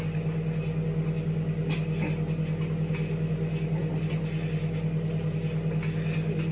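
A steady low mechanical hum from a running household appliance, with a few faint clicks and rustles over it.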